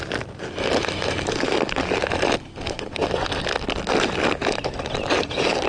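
Heavy paper sand bag being handled and pulled at to open it: irregular crinkling, crackling and scraping of stiff paper.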